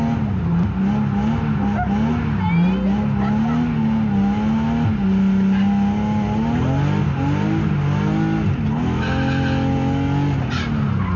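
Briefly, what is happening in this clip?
BMW E36 328i's straight-six engine revving up and down hard through a drift, with tyres skidding and squealing, heard from inside the cabin.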